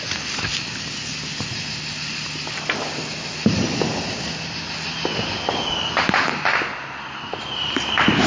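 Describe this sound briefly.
A lit hand-held sparkler fizzing.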